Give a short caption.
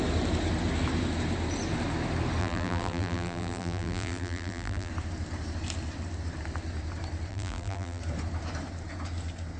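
Engine of a 1971 Ford F100 pickup running steadily with a low hum while towing a caravan. It fades slowly as the rig moves off.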